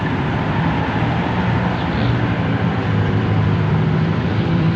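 A steady low mechanical hum over an even hiss, like a small motor running continuously.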